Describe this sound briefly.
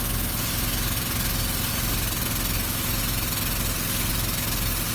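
Outrigger boat's engine running steadily as the boat travels over open sea.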